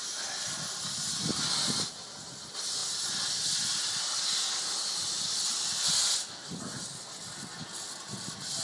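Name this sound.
cutting torch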